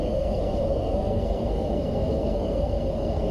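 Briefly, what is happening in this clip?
Steady flight-deck noise of a Boeing 737-800 on final approach: an even low rush of airflow and engine and air-conditioning noise with a steady hum and a faint high whine.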